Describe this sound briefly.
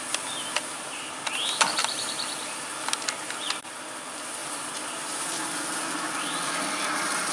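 Pellet grill running with a steady hum.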